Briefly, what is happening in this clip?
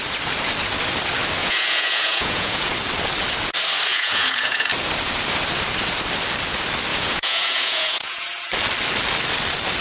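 Abrasive cut-off disc grinding into 5160 spring steel: a steady harsh hiss with a faint high whine, its tone changing abruptly several times.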